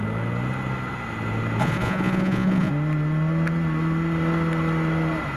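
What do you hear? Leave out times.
Engines of modified off-road trial 4x4s revving up and down again and again as they crawl up steep, muddy slopes.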